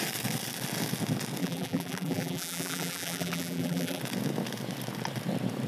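Wood fire crackling steadily, with two hissing bursts about a second long, one at the start and one about halfway through.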